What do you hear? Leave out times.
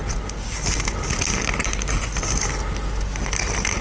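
Fingernails tapping and scratching on a small figurine held close to the microphone: runs of quick, sharp clicks with softer scratching in between.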